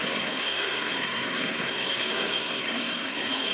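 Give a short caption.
Electric kitchen appliance motor running steadily with an even, high whine.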